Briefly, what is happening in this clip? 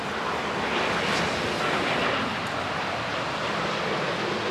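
Boeing 787-8 Dreamliner on final approach with its gear down: a steady rush of jet engine and airflow noise as it passes low overhead.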